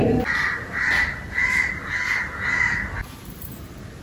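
A bird calling faintly, about five short calls in quick succession, about two a second, ending after about three seconds.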